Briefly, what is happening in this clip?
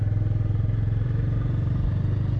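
Motorcycle engine running as the bike is ridden slowly along a dirt track, heard from the rider's seat. The engine note is steady.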